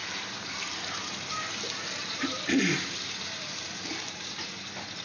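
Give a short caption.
Beef stock poured in a steady stream from a pot into a pan of fried beef and cauliflower, the pouring slowly growing quieter.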